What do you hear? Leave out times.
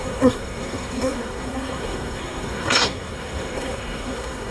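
Honey bees buzzing over an open hive, a steady hum.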